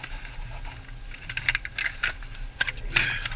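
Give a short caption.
Footsteps and scrambling on the rocky floor of a lava tube.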